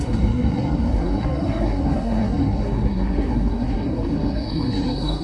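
MTR Light Rail vehicle running on the track with a steady rumble. About two and a half seconds in, a thin high wheel squeal joins as it pulls into a stop.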